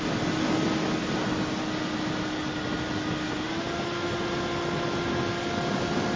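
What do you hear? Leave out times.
Bixler 3 RC plane's electric motor and pusher propeller whining steadily under heavy wind rush on the onboard camera.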